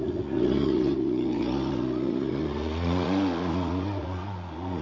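Rough truck's engine revving hard on the dirt course, its pitch rising and falling several times as the throttle comes on and off, with a brief let-off just after the start.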